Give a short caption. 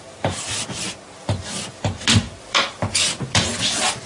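Chalk scratching and tapping on a blackboard in a series of short strokes as a sum is written out.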